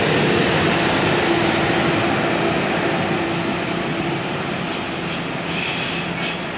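Electric freight locomotives and wagons passing close by: a steady rumble of wheels on rail with a constant electric hum. Near the end come several clattering strikes as wheels run over rail joints.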